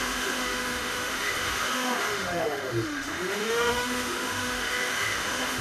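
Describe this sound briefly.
Sujata mixer grinder's motor running steadily as it blends roasted tomatoes into ketchup.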